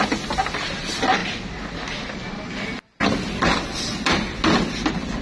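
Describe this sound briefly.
Plastic interior door trim panel of an Isuzu Forward truck being pressed and knocked into place on the door, its clips snapping in.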